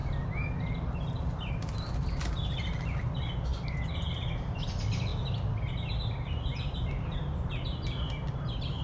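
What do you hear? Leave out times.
Several small birds chirping and calling continuously in quick, overlapping chirps, over a steady low rumble.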